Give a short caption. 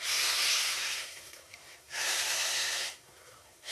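Vinyl swim-ring tube being blown up by mouth.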